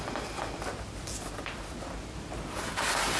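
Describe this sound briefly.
Hands working a stiff leather saddle seat over the padded seat and horn of a western saddle, the leather rubbing and scuffing against leather with scattered light taps and clicks.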